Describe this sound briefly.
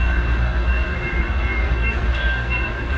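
Amtrak Pere Marquette passenger train heard from inside a coach, rolling at low speed with a steady low rumble. A faint, steady high whine runs over it, with a few light clicks.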